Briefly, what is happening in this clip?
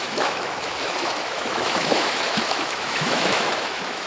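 Small waves lapping and washing in at the water's edge, rising and falling in repeated swells.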